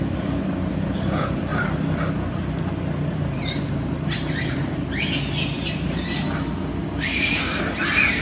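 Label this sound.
monkey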